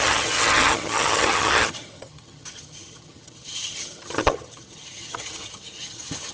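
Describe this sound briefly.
Hands crushing and squeezing blocks of baking soda.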